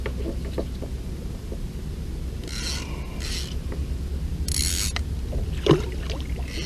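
Fishing reel ratcheting in short rasping bursts as a hooked fish is played on a bent rod, with one sharp knock about five and a half seconds in, over a steady low rumble.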